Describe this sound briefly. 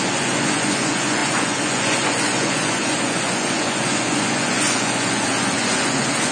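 Construction machinery engine running steadily with a constant low hum, the loudness barely changing.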